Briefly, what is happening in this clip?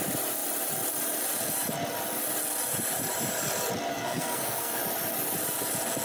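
Wood lathe spinning a vase-shaped blank while a hand-held turning tool cuts it: a steady scraping hiss of the steel peeling shavings off the wood over a constant machine hum. The cutting hiss eases briefly a few times.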